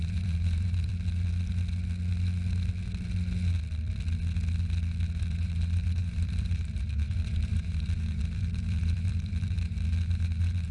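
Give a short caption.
Small motor scooter engine running on the move, with wind and road noise.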